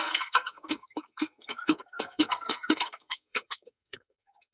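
Hand-cranked metal food mill being turned quickly to press cooked beans through its perforated disc: a fast, even run of clicks, about four or five a second, that stops nearly four seconds in.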